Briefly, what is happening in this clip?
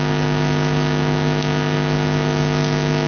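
Steady electrical mains hum: a constant buzzy drone made of a low tone with a stack of evenly spaced overtones above it, unchanging throughout.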